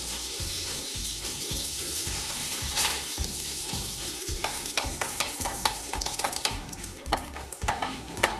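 Butter sizzling and crackling as it melts on a hot nonstick tawa, the crackles coming more often in the second half.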